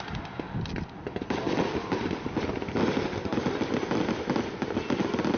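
Fireworks going off: scattered bangs at first, then from about a second and a half in a dense, rapid run of pops and crackles as a wide row of small aerial shells bursts into many stars at once.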